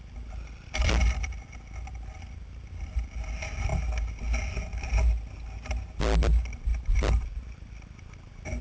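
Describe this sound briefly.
Water sloshing against an underwater camera housing at the surface, with an uneven low rumble.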